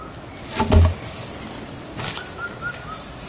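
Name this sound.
log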